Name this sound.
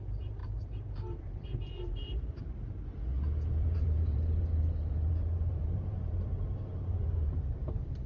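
car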